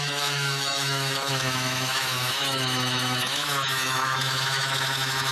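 Oscillating multi-tool running with a steady buzzing hum while its microfiber-wrapped blade buffs the aluminium cylinder head. It shuts off right at the end.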